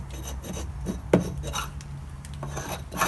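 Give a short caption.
Hand paint scraper rasping old paint off a wooden window sash in a run of short, uneven strokes.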